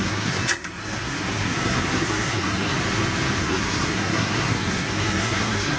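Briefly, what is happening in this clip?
Sawmill machinery around a log carriage running steadily, a loud dense mechanical noise with a steady motor hum.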